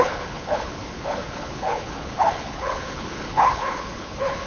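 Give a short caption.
Hunting hounds baying on the trail of wild boar.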